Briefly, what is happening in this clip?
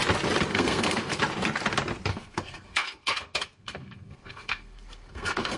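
Kitchen food-prep sounds: plastic food packaging rustling and crinkling in several long stretches, with many sharp taps and clinks of food and utensils on a steel tray and a wooden cutting board.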